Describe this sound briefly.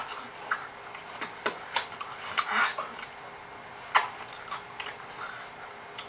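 A person's voice in short, broken bursts, mixed with scattered small clicks and taps.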